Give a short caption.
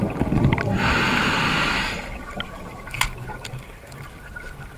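Scuba diver breathing through a regulator underwater: a hissing inhale.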